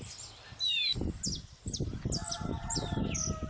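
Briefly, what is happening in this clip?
Birds chirping, a busy run of short, quick, falling high notes.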